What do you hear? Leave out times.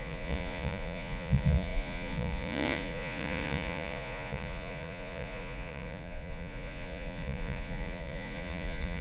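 Dirt bike engine running and revving as it is ridden over a rough trail, heard from a helmet camera with wind rushing on the microphone.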